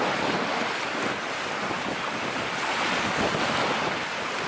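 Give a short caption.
Steady wind noise on the microphone, with a faint wash of water.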